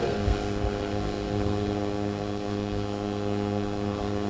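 Steady electrical mains hum from a microphone and loudspeaker sound system, several even tones held without change, with a brief low thump just after the start.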